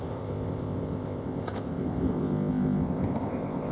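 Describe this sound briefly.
Virgin Trains East Coast HST's Mark 3 coaches passing on the main line.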